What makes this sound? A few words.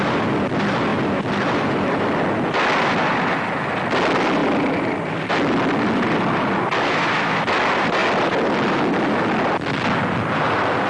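artillery fire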